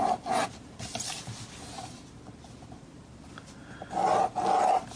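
Pencil ruling lines along a plastic ruler on drawing paper: short strokes at the start, then two more about four seconds in.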